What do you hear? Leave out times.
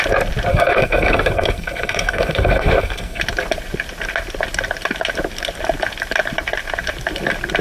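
Underwater sound picked up by a camera submerged in a crab net: a dense, continuous crackle of small clicks and pops over a muffled rushing hiss of water.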